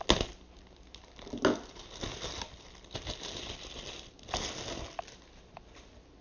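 Thin plastic bag crinkling and rustling in irregular bursts as a plastic extension pipe is pulled out of it, with a few sharp clicks. The rustling dies down over the last few seconds.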